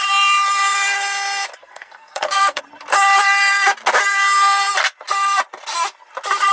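Cordless jigsaw cutting through a plywood deck, its motor whining at a steady pitch in a string of runs of one to two seconds with short pauses between, stopping and starting as the cut goes round.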